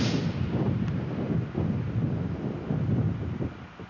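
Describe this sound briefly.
Wind buffeting the camcorder microphone, an irregular gusting low rumble.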